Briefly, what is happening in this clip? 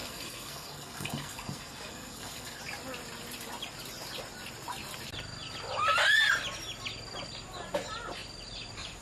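Farmyard chickens.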